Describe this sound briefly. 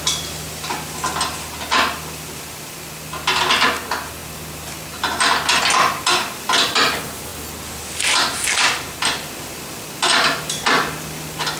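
Metal clicks and clinks from a 3/8 inch flare nut wrench being worked and repositioned on a brake hose fitting, tightening the hose to the hard line.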